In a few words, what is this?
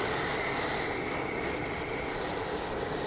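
blowtorch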